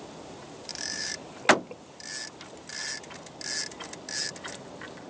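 Fishing reel being cranked in about five short spurts, each a brief whirring buzz, as a hooked pejerrey is reeled in. A single sharp click a little under one and a half seconds in.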